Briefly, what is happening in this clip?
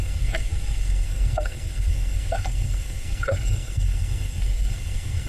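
Underwater ambience picked up by a submerged camera: a steady low rumble of water moving around the housing.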